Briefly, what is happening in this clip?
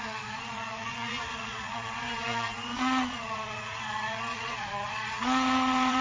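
Dremel rotary tool spinning a small wire brush, cleaning out the piston-seal grooves in a motorcycle brake caliper's bores.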